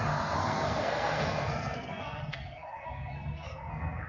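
A passing vehicle: a rushing noise that swells and fades over the first two seconds or so, over a steady low rumble.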